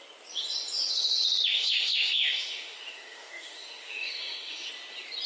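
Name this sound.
songbird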